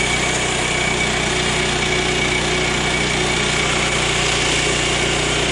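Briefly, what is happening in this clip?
A Woodland Mills HM122 portable bandsaw mill's gas engine running steadily while the band blade cuts through a pine log, with a thin steady whine over the engine.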